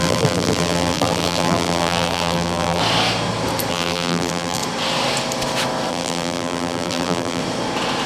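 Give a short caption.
California Air Tools air compressor running steadily as it fills its tank.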